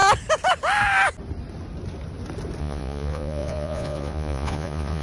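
A person shrieking and squealing loudly in short wavering bursts for about the first second and a half, as feral pigeons land on an outstretched arm. Then a steady rushing flutter of many pigeons' wings flapping around.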